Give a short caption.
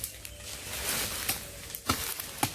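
Footsteps crunching through dry leaf litter and twigs, with brush rustling and a few sharp snaps of twigs at irregular intervals.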